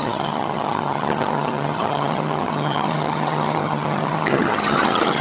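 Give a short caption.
River water flowing steadily.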